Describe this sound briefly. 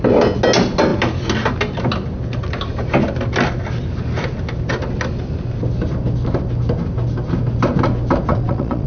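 Sheet-metal access cover of a heat pump's control box being lowered and fitted into place: scattered light metallic clicks and taps.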